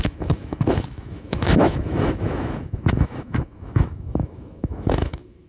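A knife knocking and scraping against a round metal cake tray while cutting a chocolate cake into squares: an irregular string of sharp clicks and knocks, with a longer scrape about one and a half seconds in, stopping shortly before the end.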